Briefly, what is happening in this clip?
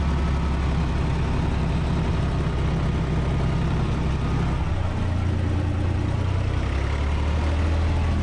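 UTB Universal 445 DT tractor's four-cylinder diesel engine running steadily under load while tilling with a rear rotary tiller, heard from inside the cab.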